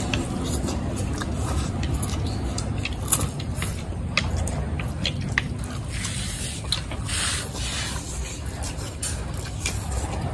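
Several people slurping and chewing Maggi instant noodles, with scattered small clicks of chopsticks against plates.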